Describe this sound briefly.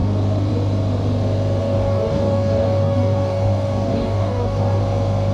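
Monster 2 five-axis CNC bridge saw running.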